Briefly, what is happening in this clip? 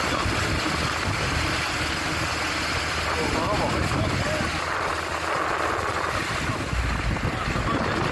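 Car driving at road speed with the phone held out of the side window: a steady rush of wind and tyre and engine noise, with indistinct voices talking over it.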